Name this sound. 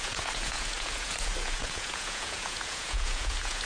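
rain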